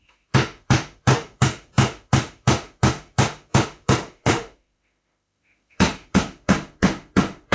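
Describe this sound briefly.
Hand hammer driving nails into wooden trim board overhead.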